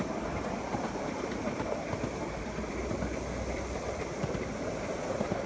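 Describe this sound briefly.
Steam-hauled ride-on miniature railway train running along its track.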